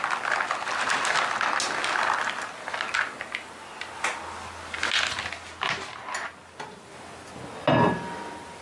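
Drained white beans tumbling out of a plastic colander into a cast-iron pot of sauce, a dense rattle for the first three seconds, then scattered clicks as they are stirred in. One sharp knock about eight seconds in, the loudest sound.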